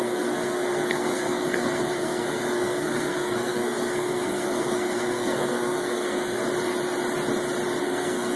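Steady background hum and hiss with one constant low tone, unchanging throughout.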